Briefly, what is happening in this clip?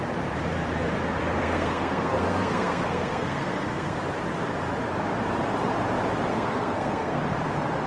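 Steady road traffic noise: a continuous wash of cars going by on the street, swelling and easing slightly without a break.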